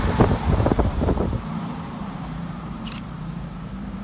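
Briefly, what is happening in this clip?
Class 220 Voyager diesel-electric multiple unit passing through the station without stopping.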